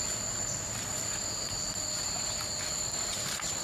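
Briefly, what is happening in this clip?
Steady high-pitched drone of forest insects.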